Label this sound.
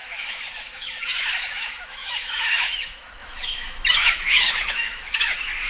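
birds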